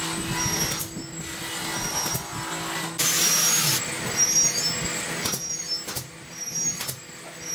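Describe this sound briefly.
Workshop tool sounds as wooden strips are fastened: sharp shots of a pneumatic nail gun and short runs of a handheld power drill, with knocks of wood being handled, over a steady hum.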